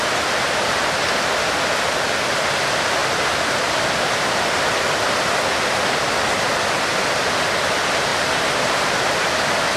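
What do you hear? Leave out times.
Heavy rain falling in a steady, even hiss with no let-up.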